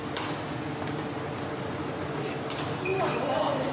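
Two sharp badminton racket strikes on a shuttlecock, about two and a half seconds apart, over a steady hall hum, with voices coming in near the end.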